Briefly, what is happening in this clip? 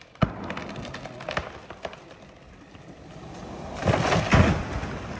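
A tall dead conifer snag being felled.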